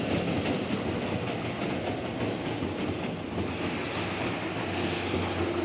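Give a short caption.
Southern Pacific Daylight passenger cars rolling past close by, a steady rumble with the wheels clicking over the rail joints.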